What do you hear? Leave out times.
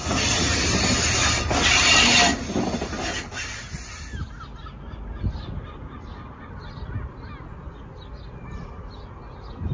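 Class 68 diesel-electric locomotive with its Caterpillar V16 engine drawing near and passing at speed, a low engine throb growing to its loudest as the locomotive goes by. Wheels squeal high and steady on the curve.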